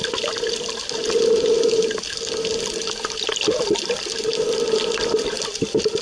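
Muffled underwater sound picked up by a camera held below the surface: water rushing and crackling against the housing, with scattered clicks and a hum that swells and fades every second or two.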